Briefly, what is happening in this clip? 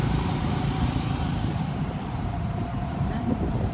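Go-kart engines running as karts drive around the track, a steady motor drone with a low rumble.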